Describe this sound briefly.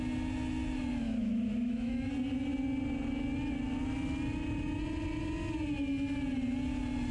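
FPV quadcopter's electric motors and propellers whining steadily, the pitch drifting up and down with the throttle.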